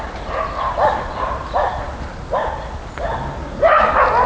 Kruhelska, Przemyśl, Poland - (68) Dogs barking on the way to The Tatars Barrow and The Zniesienie Hill
Binaural recording of dogs barking on the way to The Tatar's Barrow and The Zniesienie Hill.
recorded with Soundman OKM + Sony D100
sound posted by Katarzyna Trzeciak